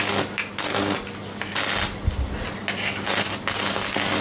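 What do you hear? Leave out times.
High-voltage arc from a neon sign transformer crackling and sizzling as it burns across foil and a circuit board.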